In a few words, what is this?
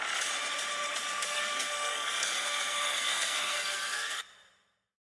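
sound effect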